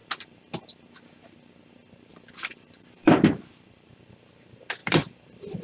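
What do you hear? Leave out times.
Hands handling 2018 Topps Chrome baseball cards and setting them down on a table: scattered light taps and clicks.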